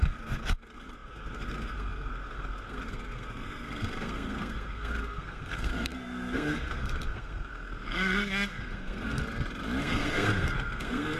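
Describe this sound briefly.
KTM 300 two-stroke dirt bike engine, heard from its own handlebars, revving up and falling back over and over as it rides a rough trail, with scattered knocks and clatter from the bike over the bumps.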